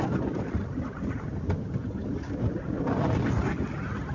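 Bamboo train (norry) running along the rails: a steady low rumble with wind buffeting the microphone and an occasional sharp clack.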